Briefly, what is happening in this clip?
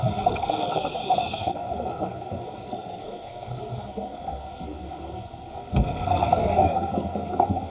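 Scuba regulator breathing heard underwater.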